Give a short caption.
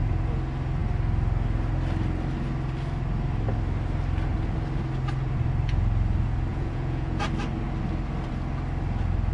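An engine running steadily on board an outrigger fishing boat, with scattered knocks and clatters from fish and crushed ice being handled in a cooler box.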